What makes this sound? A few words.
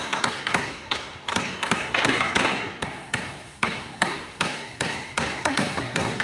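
hammer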